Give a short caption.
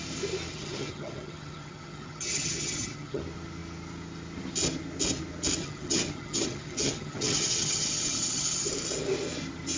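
K40 laser cutter running a job: the stepper motors whir as the head moves over the bed in stop-and-go strokes.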